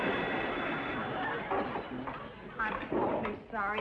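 Several people talking over one another, indistinctly, with a high wavering vocal cry near the end.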